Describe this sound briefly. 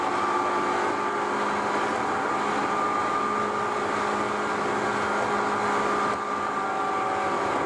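Seibu New 101 series electric train's loud traction motors and gears whining steadily over rail running noise at speed, heard from the cab of the motor car.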